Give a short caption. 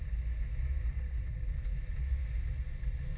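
Off-road vehicle driving slowly along a muddy trail, its engine and drivetrain giving a steady, loud low rumble.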